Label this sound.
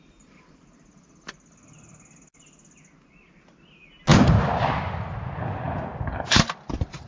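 shotgun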